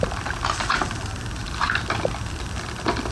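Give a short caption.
Light, irregular clicks and taps of a hard plastic R2-D2 toy robot being turned over and handled.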